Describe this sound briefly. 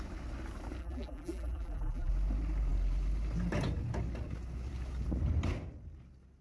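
Heavy diesel engine of a tipper dump truck running steadily while broken rock slides and clatters out of the raised bed.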